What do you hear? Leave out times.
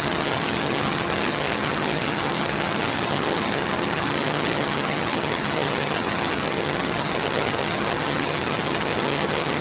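Steady rushing of a river flowing over rocks, an even hiss without breaks.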